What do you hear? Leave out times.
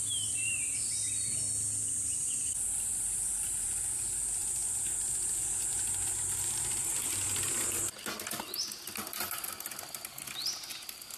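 Forest ambience.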